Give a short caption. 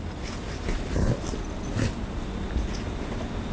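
Non-woven fabric tote bag being handled and shaken out.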